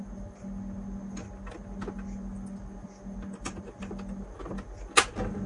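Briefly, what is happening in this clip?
Small clicks from fingers working the sliders and switches on the top panel of a 1990 Polytron boombox.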